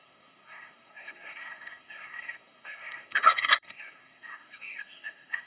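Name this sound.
turkey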